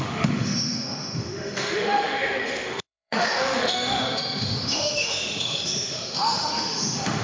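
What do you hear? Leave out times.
Basketball game in a large gym: the ball bouncing on the court while players shout and call out. Three brief dropouts to silence break it up at the edit cuts.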